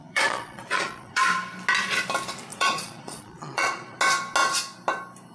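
A metal utensil knocking against a cooking pot: about ten sharp, ringing clinks at an uneven pace, stopping a little after five seconds in.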